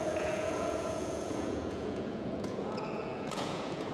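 Badminton racket strikes on a shuttlecock during a rally: a few sharp hits in the second half, the loudest about three and a half seconds in, after sports-hall crowd murmur that quiets about halfway.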